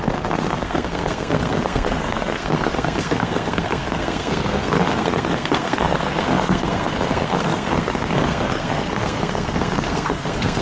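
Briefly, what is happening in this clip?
Heavy rain falling steadily: a dense, even hiss of drops flecked with many small ticks and splashes.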